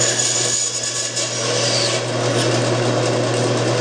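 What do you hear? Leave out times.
Bandsaw running with a steady motor hum as its blade cuts through a wooden board.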